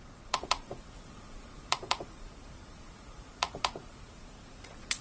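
Clicking of laptop keys and buttons: three quick double clicks spaced about one and a half seconds apart, then a single sharper click near the end.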